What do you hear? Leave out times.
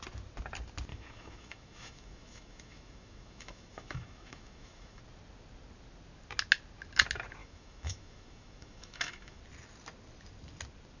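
Scattered quiet stationery handling: clicks and taps of washi tape rolls and tools set on the desk, and a few short rustles and scrapes of paper and tape being handled and pressed onto a journal page.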